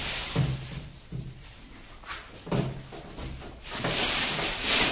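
A hand wiping and rubbing over the painted surface of a gypsum board wall panel: a few light knocks and taps, with a longer brushing hiss about four seconds in.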